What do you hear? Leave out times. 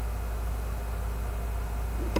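Typing on a computer keyboard: irregular runs of quick key clicks, with short pauses between bursts. A steady low hum lies underneath.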